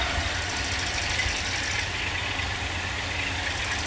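Low, steady rumble of a diesel locomotive's engine out of sight, heard just after its horn stops.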